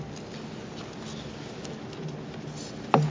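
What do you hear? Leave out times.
Two short knocks on a wooden ambo (lectern), picked up by its microphone.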